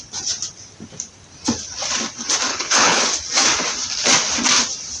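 Foam packing blocks being handled and pulled from a plywood crate, rustling and scraping against the plastic stretch wrap in irregular bursts, the loudest a few seconds in.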